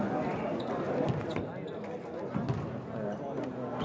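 A basketball bouncing a few times on a hardwood gym floor, heard as sharp knocks over a steady hubbub of voices in the hall.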